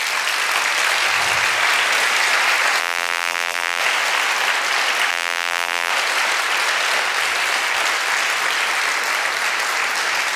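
Audience applauding steadily, breaking out all at once.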